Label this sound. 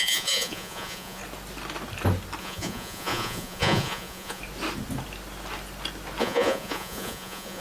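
cutlery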